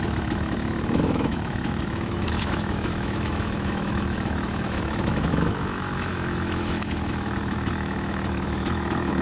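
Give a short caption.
Off-road vehicle engine running under changing throttle as it is ridden.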